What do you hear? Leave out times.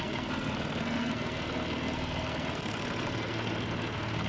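Engine running steadily.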